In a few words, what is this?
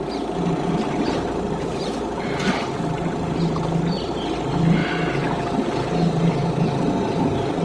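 motorboat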